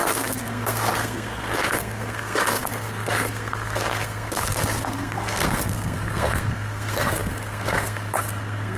Castle of Lardirago (PV), Italy - A visit fo the Castle
By the courtyard, following a small group entering the Castle, closed for most time of the year, and visiting the small church.
Province of Pavia, Italy, 20 October